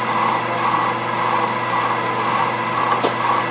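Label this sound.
hand file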